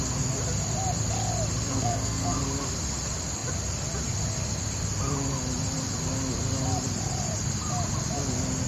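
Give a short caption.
Steady high-pitched buzzing of an insect chorus, with faint low pitched sounds coming and going in short bursts underneath.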